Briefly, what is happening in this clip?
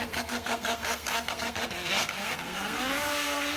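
Drag-racing car engine running loud and lumpy at the starting line.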